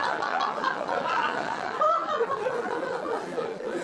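A group of people laughing and chattering, several voices overlapping.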